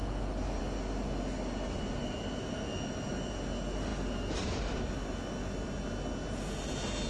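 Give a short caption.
Metro de Madrid series 3000 train standing at an underground platform with a steady hum of its equipment.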